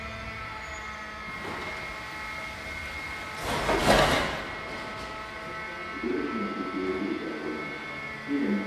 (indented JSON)
{
  "title": "Budapest, Bajcsy-Zsilinszky út, Hungary - (-191) Platform at Bajcsy-Zsilinszky út metro station",
  "date": "2017-01-22 15:44:00",
  "description": "Stereo recording from a platform at Bajcsy-Zsilinszky út metro station in Budapest.\nrecorded with Zoom H2n\nposted by Katarzyna Trzeciak",
  "latitude": "47.50",
  "longitude": "19.06",
  "altitude": "114",
  "timezone": "Europe/Budapest"
}